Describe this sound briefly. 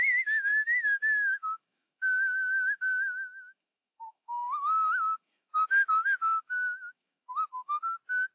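A man whistling a tune in four phrases with short pauses between them.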